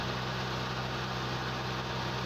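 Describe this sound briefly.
A boat's engine running steadily at an unchanging low pitch.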